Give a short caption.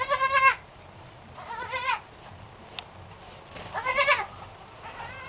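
Goats bleating: about six wavering calls.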